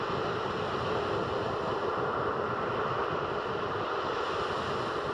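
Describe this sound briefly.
Rough sea surf breaking on a sandy beach: a loud, steady rush of waves and foam.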